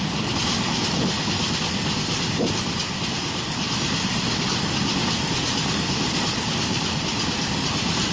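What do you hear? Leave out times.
Freight train of covered cement hopper wagons passing close by, the wheels clattering over rail joints under a steady rush of noise.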